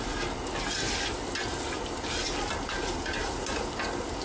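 Diced red onion sizzling in hot oil in a pressure-cooker pot, stirred with a spoon that scrapes and clicks against the pot now and then.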